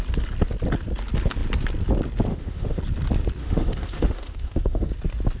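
Wind buffeting the chest-mounted camera's microphone while a Yeti SB6c mountain bike is ridden down rough dirt singletrack: a steady low rumble under constant quick rattles and knocks from the bike and tyres going over roots and rocks.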